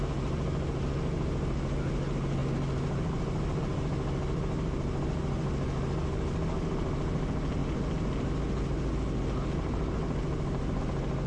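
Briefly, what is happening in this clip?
Helicopter engine and rotor running in flight: a steady, loud drone with a constant low hum and a higher steady tone.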